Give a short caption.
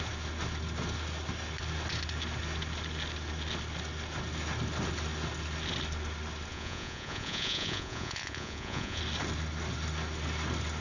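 Small boat's motor running steadily underway, a constant low drone, with a few sharp knocks as the metal hull slaps the choppy water.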